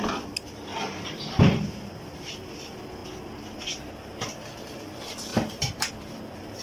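A metal baking tray lands on a kitchen counter with one solid thump about one and a half seconds in, then a few light knocks and clicks near the end as it is pushed into place.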